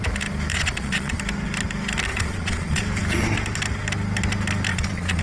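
Close handling noise from the sailplane's fuselage, where the camera is mounted: irregular rubbing and light tapping as hands work on the airframe, over a steady low hum.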